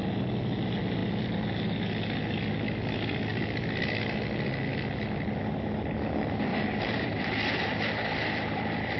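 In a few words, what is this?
engine drone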